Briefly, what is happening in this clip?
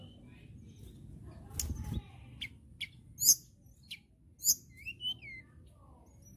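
Blue flycatcher (tledekan) singing.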